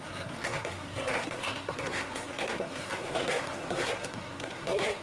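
Hands handling the plywood top of a homemade table saw: irregular light scrapes and knocks of wood rubbing and shifting, with the saw's motor not running.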